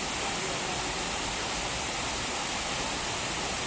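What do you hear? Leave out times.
Waterfall pouring into a pool.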